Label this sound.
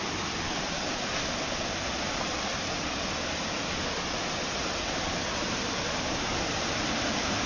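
waterfall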